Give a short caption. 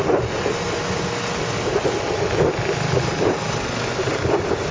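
Medical helicopter lifting off and climbing away, its engine and rotors running loud with a steady whine from the shrouded tail fan and rough bouts of rotor beat mixed with wind buffeting on the microphone.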